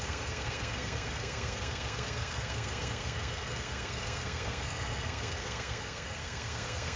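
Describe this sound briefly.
Chicken and fried tofu simmering in a soy-sauce broth in a frying pan on a gas stove: a steady bubbling over a constant low rumble.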